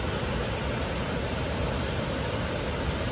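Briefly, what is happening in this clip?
Chinda Falls, a broad waterfall about 20 m high and 110 m wide on the Ōno River, giving a steady, even rush of falling water.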